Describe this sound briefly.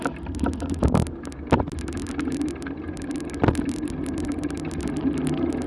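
A vehicle engine idling steadily while the vehicle creeps along at walking pace, with scattered sharp clicks and knocks.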